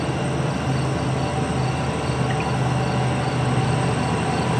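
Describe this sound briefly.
Train rolling past.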